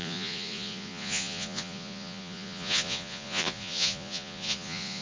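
A few footsteps on dry grass, mostly in the second half, over a faint steady low hum.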